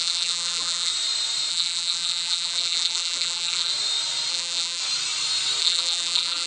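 Mini toy quadcopter drone in flight, its small motors and propellers giving a steady high-pitched buzzing whine that holds level throughout.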